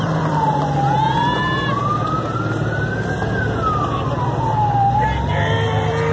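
Emergency vehicle siren in a slow wail, falling and rising in pitch about every four seconds, over the low running of a vehicle engine.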